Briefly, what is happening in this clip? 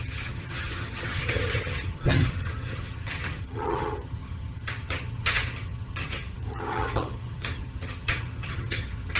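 Workout movement noises on an exercise mat.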